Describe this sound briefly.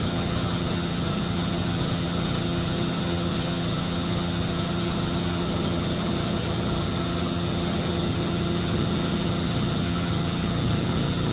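Steady electrical mains hum with buzzing overtones and a faint hiss, and no programme sound: the blank gap in a recorded TV broadcast.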